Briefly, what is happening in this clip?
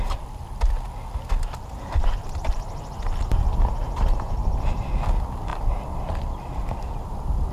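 Handling noises: scattered knocks and clicks as large glass jars are lifted, set down and carried out through a window.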